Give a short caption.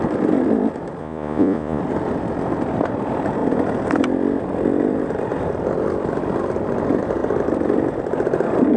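Dirt bike engine heard from the rider's seat, its revs rising and falling with the throttle.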